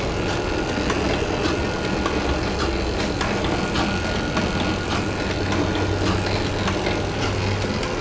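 JM-815 automatic cold strip cutter running as it feeds and chops black webbing: a steady motor hum with scattered clicks and rattling from its feed and cutting mechanism.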